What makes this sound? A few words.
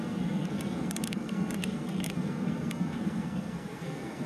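vehicle cab noise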